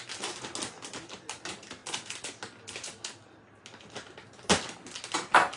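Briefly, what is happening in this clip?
Crinkly plastic bag of croutons crackling as it is handled, opened and reached into, with croutons rattling inside.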